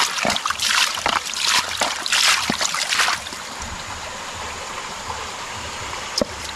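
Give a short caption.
Muddy water trickling steadily while hands scrub and slosh gold-bearing ore in it.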